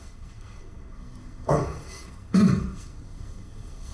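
A man clearing his throat twice, a little under a second apart, each short sound falling in pitch; the second is the louder.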